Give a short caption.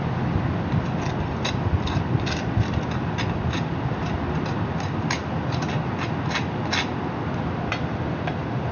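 Table knife spreading garlic butter over a slice of toasted baguette: irregular crisp scrapes and crackles from the crust, over a steady low hiss.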